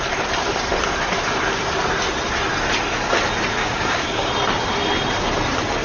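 Marinated alfaham chicken sizzling over charcoal in wire grill baskets: a steady sizzling hiss with scattered small crackles.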